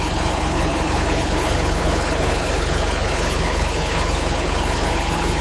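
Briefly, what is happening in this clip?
Rotovac 360i rotary carpet extraction tool running over carpet: a steady, loud drone of the extraction vacuum with the hiss of the spinning head sucking on the pile.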